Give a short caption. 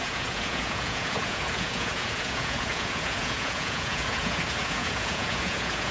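Water falling and splashing steadily from a garden fountain, a spout pouring from a clay jug over rocks into a small pond.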